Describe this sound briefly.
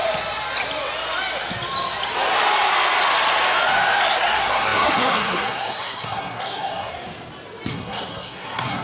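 Live game sound from a basketball gym: crowd voices and shouting throughout, with a basketball bouncing on the hardwood floor.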